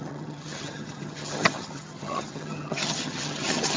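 Water splashing as a released musky thrashes at the surface beside the boat, the noise building over the last second or so. Under it runs a faint steady low hum, with a single sharp knock about one and a half seconds in.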